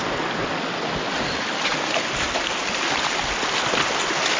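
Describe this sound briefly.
Shallow mountain stream rushing steadily over rocks.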